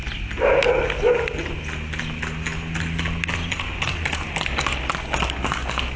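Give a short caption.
Skateboard wheels rolling over street asphalt and paving: a steady low rumble with rapid clicks as the wheels cross cracks and joints.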